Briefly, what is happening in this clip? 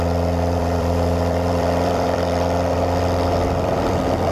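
Pitts S-1S aerobatic biplane's engine and propeller running loud and steady over a rush of airflow noise.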